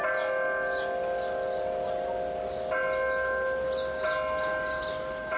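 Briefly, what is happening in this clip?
The Delacorte Clock's bells playing a slow tune.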